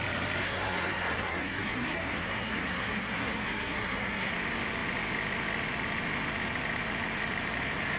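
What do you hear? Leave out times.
Old Kubota compact tractor's diesel engine running steadily.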